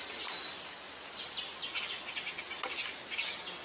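A steady, high-pitched insect chorus in dense forest, with two sharp clicks, one about half a second in and one near three seconds.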